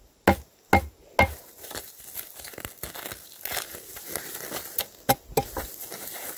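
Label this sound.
knife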